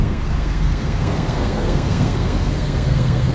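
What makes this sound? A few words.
road traffic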